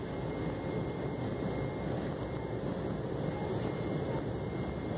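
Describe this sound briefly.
Airliner engines at takeoff power heard from inside the passenger cabin: a steady, dense rumble that holds through the takeoff roll and liftoff.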